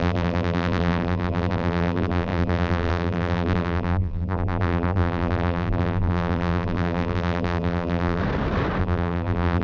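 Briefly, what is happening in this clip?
Wind buffeting the microphone of a moving Yamaha Tricity 125 scooter, a loud steady rumble mixed with road and engine noise.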